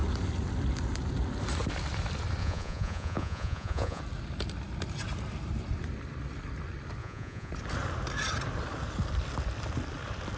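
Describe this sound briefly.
Lamb pieces frying in a large open pan: a steady sizzle, with several short, sharper sounds standing out over it.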